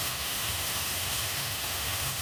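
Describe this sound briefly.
A steady low hum with an even hiss above it, unbroken and with no single sound standing out.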